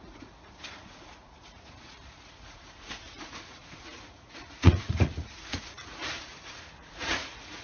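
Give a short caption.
Ceiling demolition debris, broken plaster and drywall, crashing and clattering in irregular bursts.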